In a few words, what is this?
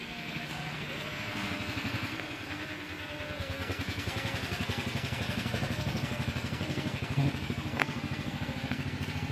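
engine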